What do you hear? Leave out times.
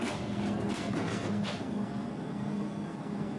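Steady hum of a pizzeria's deck oven and kitchen ventilation, with scattered clatter and knocks of metal baking pans and a wooden peel as trays are slid in and out of the oven.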